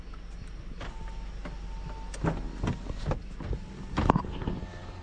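A vehicle's steady low rumble, with a string of irregular knocks and rattles in the second half.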